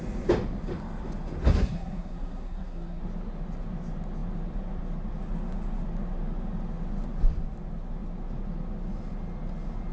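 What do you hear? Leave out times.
Interior running noise of a JR West 225 series 5100 subseries electric train.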